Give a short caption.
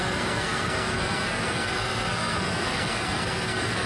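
LNER Azuma (Hitachi Class 800 bi-mode) train standing at the platform with its underfloor diesel engines and cooling fans running: a steady rumble with a constant whine on top.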